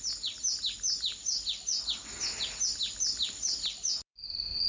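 A bird chirping, repeating quick downward-sliding chirps about three or four times a second over a steady high-pitched tone. The sound cuts out for a moment a little past the middle, then the chirping and a steady tone start again.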